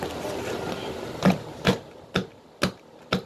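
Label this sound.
hammer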